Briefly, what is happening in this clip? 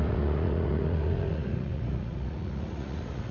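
Motorcycle engine running.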